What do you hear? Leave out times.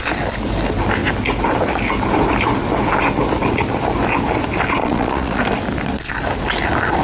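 Chewing and biting through dry, crisp gamtae seaweed sheets: a dense run of crunches and crackles with louder crunches every so often.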